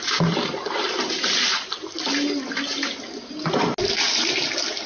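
Water splashing and pouring in uneven gushes, with a single knock about half a second in.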